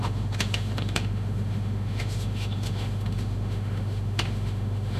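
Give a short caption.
Small parts of a smartphone lens kit clicking and tapping as a clip and lens are handled and fitted together.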